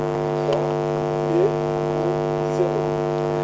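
Steady electrical mains hum with a buzzy stack of overtones, picked up in the recording chain. It continues unchanged through a pause in the speech.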